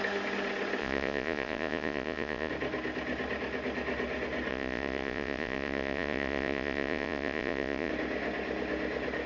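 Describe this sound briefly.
Metal lathe running with a milling cutter in the chuck, taking a small cut off a workpiece clamped in the tool post.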